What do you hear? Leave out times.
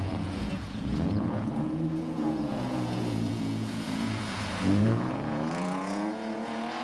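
Car engine of a BMW E36 3 Series sedan revving up and down over and over as it is driven hard through tight turns.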